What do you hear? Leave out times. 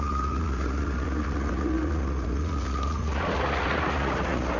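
A deep steady rumble with faint wavering tones over it gives way to thunder: three long claps.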